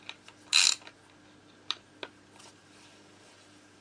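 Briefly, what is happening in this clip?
Metal tools and small engine parts clinking as they are handled on a workbench.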